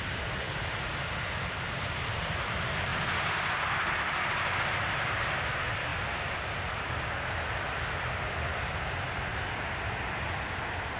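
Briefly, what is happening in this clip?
Airbus A320 jet landing.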